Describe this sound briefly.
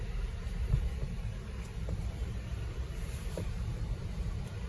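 Jeep Grand Cherokee creeping along at low speed: a steady low engine and tyre rumble heard from inside the cabin.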